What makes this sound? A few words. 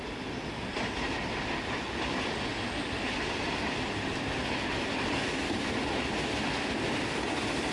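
freight train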